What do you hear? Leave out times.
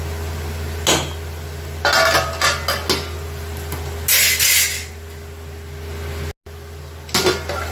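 A steel spatula clinking and scraping against a steel kadhai of simmering curry.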